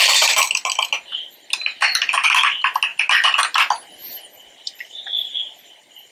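Typing on a computer keyboard: a quick run of keystrokes for about four seconds, then a few scattered key clicks.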